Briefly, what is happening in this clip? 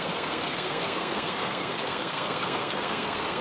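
Steady rain, a dense even hiss of falling drops that holds at one level throughout, with no thunder.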